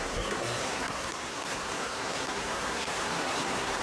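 Steady rush of a rain-swollen creek in flood, with a few light crackles of footsteps in dry leaf litter in the first two seconds.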